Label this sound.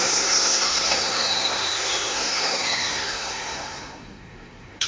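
metal cutting saw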